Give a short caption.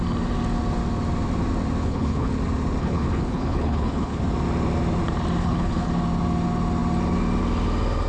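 Kawasaki VN2000 V-twin motorcycle engine running under way at road speed, with a steady engine note and road noise.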